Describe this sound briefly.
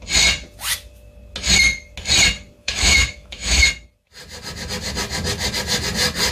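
Hand file rasping across an aluminium part held in a vice, taking off leftover cutting tabs.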